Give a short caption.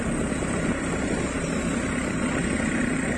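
Motorcycle engine of a bentor (motorcycle-pushed passenger rickshaw) running steadily while riding, mixed with steady road noise.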